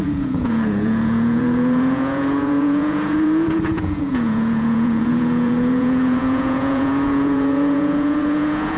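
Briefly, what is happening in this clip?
BMW E30 325i's 2.5-litre M20B25 straight-six heard right at the exhaust tip, accelerating hard: the note climbs and falls back at each of several gear changes.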